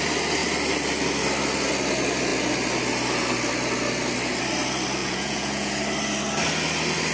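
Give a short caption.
Heavy-equipment diesel engine running steadily, its pitch shifting slightly now and then.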